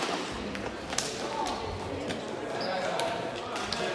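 Indistinct voices echoing in a large sports hall, broken by a few sharp knocks. The loudest knock comes about a second in, with others just after the start and near the end.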